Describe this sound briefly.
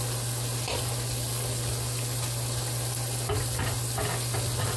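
Batter-coated Oreos deep-frying in hot oil in a Dutch oven.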